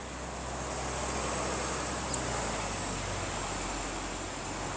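Road traffic: a passing vehicle's noise swells and then fades, with a brief high chirp about two seconds in.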